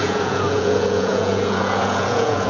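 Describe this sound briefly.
Several chainsaws revving up and dropping back to idle over and over, a dense, buzzing engine sound with repeated surges, mixed with crowd voices and shrieks.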